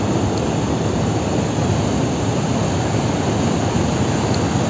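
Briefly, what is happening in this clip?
Steady rush of a mountain stream tumbling over a small waterfall and rocky cascades.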